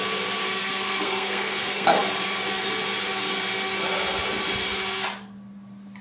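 A small electric tool motor running steadily with a whirring whine at the end of an exhaust pipe, then switched off about four and a half seconds in.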